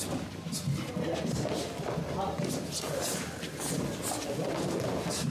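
Kicking drill: scattered sharp slaps and thuds of kicks landing on hand-held kick pads and bare feet on a wooden floor, amid overlapping voices.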